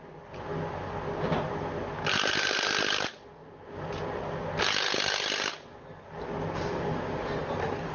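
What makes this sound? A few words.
power tool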